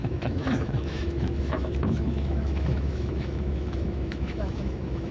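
A low steady hum runs throughout, with a few faint, brief knocks and scrapes scattered through it.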